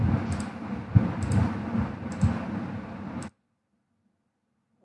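Computer mouse clicking a few times, some clicks in quick pairs, over steady microphone hiss and low room hum. The hiss cuts off suddenly about three and a half seconds in.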